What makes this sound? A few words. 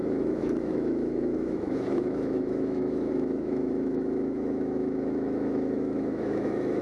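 mini bike engine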